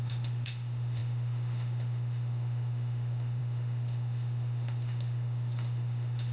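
Steady low hum, with a few light, sharp clicks in the first second and faint rustling of hair being handled with a curling iron.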